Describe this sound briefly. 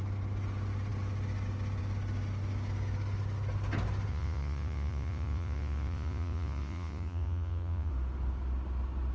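Steady low rumble of a vehicle engine running, heard from inside the vehicle.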